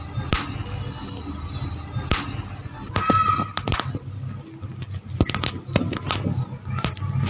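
Small plastic Lego-style building bricks clicking and snapping as pieces are pressed onto a brick-built toy car: a scattering of sharp single clicks at irregular intervals.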